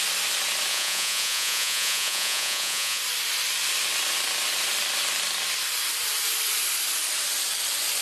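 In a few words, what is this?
angle grinder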